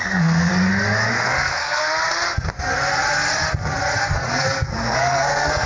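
A car doing a burnout: its engine is revving hard, the pitch rising and falling, over the noise of its spinning tyres.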